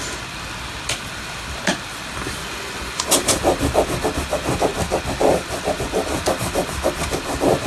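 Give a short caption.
Wax crayon rubbed back and forth on thick paper in quick strokes, colouring in a broad patch.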